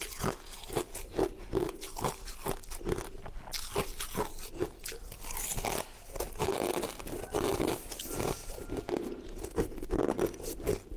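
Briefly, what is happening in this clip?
Close-up crunching and chewing of a mouthful of crushed ice. The crisp crunches come thick and fast, in an unbroken chewing rhythm.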